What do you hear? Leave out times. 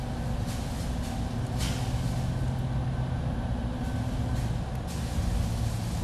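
Steady low droning hum of room machinery, with small scattered clicks and taps as tiny circuit boards and a ribbon-cable connector are handled on a rubber bench mat.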